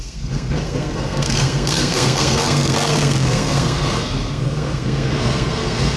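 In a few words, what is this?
motorcycle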